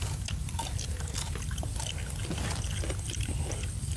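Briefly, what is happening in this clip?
People eating a meal: faint scattered clicks and chewing over a steady low rumble.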